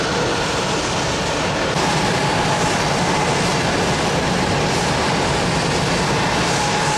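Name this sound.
jet engine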